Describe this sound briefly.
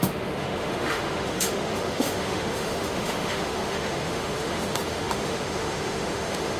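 Scattered light clicks and rustling as a pleated paper lampshade and its wire frame are handled and fitted on a ceramic lamp base, over a steady background hiss.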